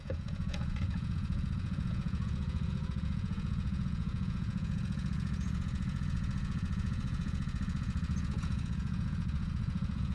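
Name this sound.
go-kart engine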